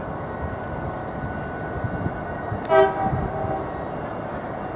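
A train running, a steady rumble throughout. About three seconds in, the locomotive gives one short toot.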